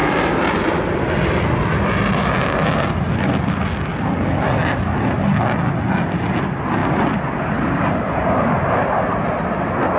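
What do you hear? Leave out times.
Military jet aircraft flying past overhead: loud, continuous jet engine noise with sweeping tones that rise and fall as the aircraft moves across the sky.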